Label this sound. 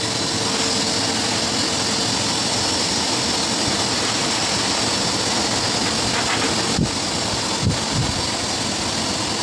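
pet dryer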